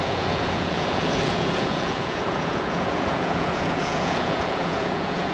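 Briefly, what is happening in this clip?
Steady road noise heard from inside the cabin of a moving car: tyre rumble on the road with a low, even engine hum.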